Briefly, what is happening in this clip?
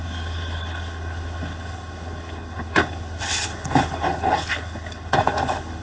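Paper-craft handling on a plastic scoring board.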